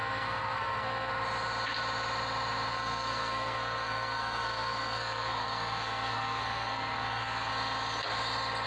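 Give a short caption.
Brick lorry's engine running steadily to power its truck-mounted crane's hydraulics as the boom swings packs of bricks, a steady mechanical hum with several level tones.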